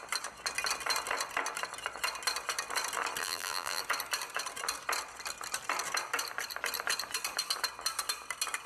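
Wire whisk beating a thick yogurt dressing in a glass bowl, its wires clicking rapidly and steadily against the glass.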